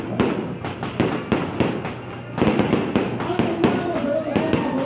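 Aerial fireworks bursting overhead, many sharp bangs in quick, irregular succession.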